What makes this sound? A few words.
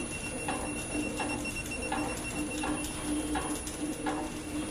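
winding machine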